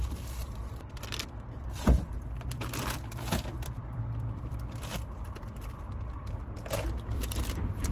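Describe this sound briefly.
Groceries being loaded into a car's rear cargo area: irregular knocks and thumps as bags and boxes are set down, plastic bags rustling and a key fob jangling, over a steady low rumble.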